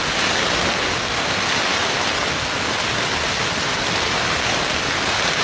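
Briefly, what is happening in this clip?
Heavy rain pouring down steadily, a dense, even hiss of drops.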